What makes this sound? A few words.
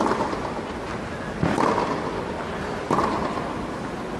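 tennis racket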